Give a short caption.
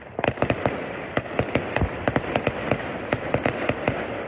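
Fireworks finale: aerial shells bursting in a rapid barrage, many sharp bangs and cracks over a continuous rumble.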